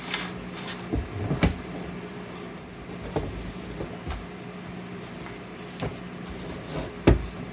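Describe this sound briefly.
Irregular clicks and knocks of small wooden parts as wooden tread belts are handled and fitted onto a wooden toy bulldozer.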